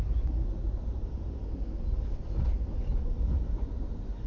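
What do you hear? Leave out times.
Passenger train coach running along the track, heard from inside: a steady low rumble of the car rolling on the rails.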